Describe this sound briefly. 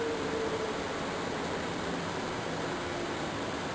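Automated airport shuttle train running, heard from inside the car.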